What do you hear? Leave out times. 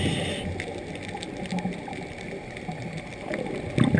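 A scuba diver breathes through a regulator underwater, heard muffled through a GoPro dive housing.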